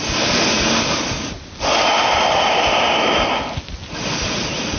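A woman breathing deeply and audibly: three long breaths with short pauses between them, the middle one the loudest.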